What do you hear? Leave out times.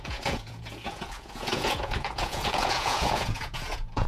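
Cardboard of a trading-card collection box being torn and folded open, with the clear plastic card tray inside crackling as it is handled.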